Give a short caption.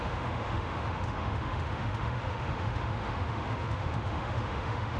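Steady rush of wind on the microphone and road traffic noise while cycling at about 30–45 km/h among cars.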